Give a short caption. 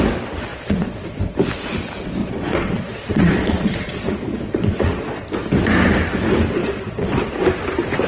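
Cardboard packaging being handled: a printed outer sleeve sliding off a speaker box and the box's stiff folding flaps being pulled open, with irregular rustling scrapes and a few sharp knocks.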